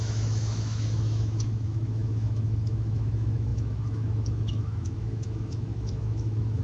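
Kittens eating porridge with chicken off a plate, their chewing and licking heard as faint scattered clicks, over a steady low hum.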